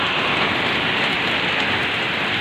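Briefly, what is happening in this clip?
Heavy typhoon rain pouring down steadily, driven by strong wind.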